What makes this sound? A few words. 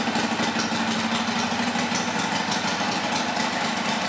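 motorcycle engine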